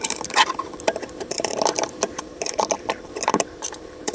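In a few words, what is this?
LEGO bricks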